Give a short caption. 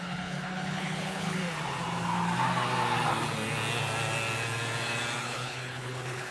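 Go-kart engines on a track, several running at once, their pitch rising and falling again and again as the karts speed up and slow down.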